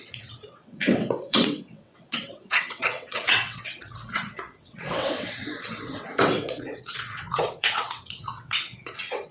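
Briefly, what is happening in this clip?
Close-mic'd wet chewing and lip-smacking of a person eating with their fingers.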